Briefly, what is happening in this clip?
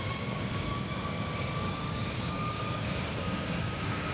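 The twin Rolls-Royce Trent 700 turbofans of an Airbus A330-200 spooling up to takeoff thrust.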